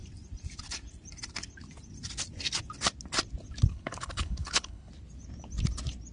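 Knife slicing through an alligator's belly hide and separating the skin from the flesh: irregular crackling, tearing snicks, several a second, with a couple of dull low thumps.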